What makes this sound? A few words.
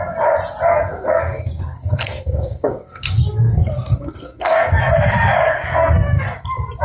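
rooster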